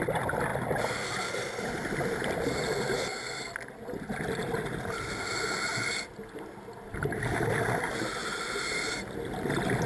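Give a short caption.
Scuba diver breathing through a regulator underwater.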